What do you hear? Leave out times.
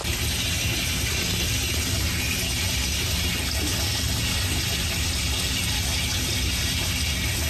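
Water running steadily from hoses into aquarium tanks being topped off, with a low hum underneath.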